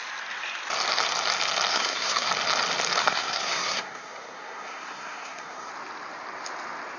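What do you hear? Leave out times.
Food sizzling in a small frying pan on a camp gas stove, heard in cut-together stretches.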